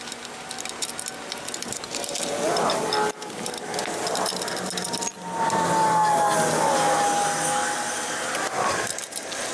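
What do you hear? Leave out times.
Fast-forwarded wrench work on steel engine mounting bolts: a quiet, rapid run of small metal clicks and clinks.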